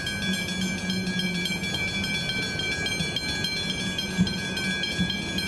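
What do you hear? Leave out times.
Railway level crossing warning bells ringing continuously with a rapid, even clang, warning that a train is approaching. Beneath them runs a low rumble.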